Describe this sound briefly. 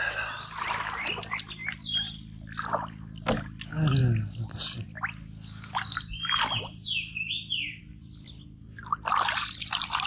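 Swamp sounds: scattered short water splashes and knocks, a few high wavering calls and two longer rushing noises, over a faint steady low hum.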